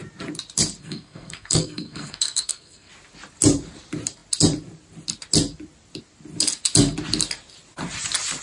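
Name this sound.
brayer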